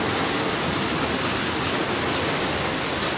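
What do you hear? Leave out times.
Loud, steady rushing noise with no rhythm, tones or breaks, like a hiss or a waterfall.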